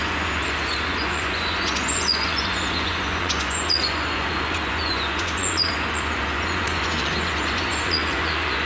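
Great tit giving short, high chirps, single and paired notes every second or two, over a steady background hiss.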